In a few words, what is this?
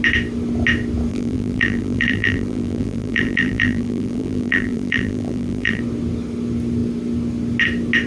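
Geiger counter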